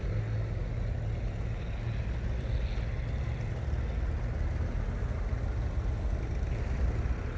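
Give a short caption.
Vintage tractors driving past one after another, their engines running steadily.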